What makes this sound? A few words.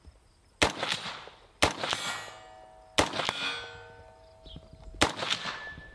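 rifle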